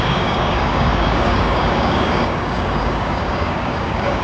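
Steady outdoor rumble of rail-station and traffic noise, with a faint high tone that stops about two and a half seconds in, where the overall level drops slightly, and a faint high chirp repeating evenly after it.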